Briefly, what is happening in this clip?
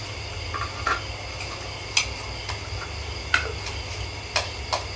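Metal spoons clinking and scraping against ceramic plates and bowls while eating, a couple dozen short sharp clinks scattered irregularly, with a cluster of them late on, over a steady background hum.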